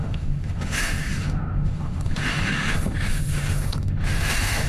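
Spinning reel working in about three short bursts while a hooked redfish is fought, its drag and gears giving and taking line, over a steady low rumble.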